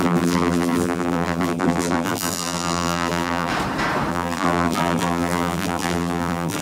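Footsteps and knocks on scaffolding stairs with plank treads, heard as scattered sharp impacts over a loud, steady noise.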